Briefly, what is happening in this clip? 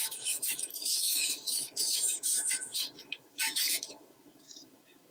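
Handling noise.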